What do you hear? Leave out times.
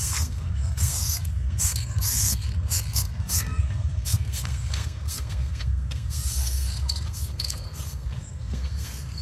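Aerosol spray-paint can hissing in repeated bursts.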